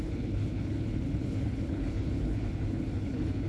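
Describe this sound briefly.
Airliner cabin noise in flight: a steady low rumble of engines and airflow, with a hum near 100 Hz.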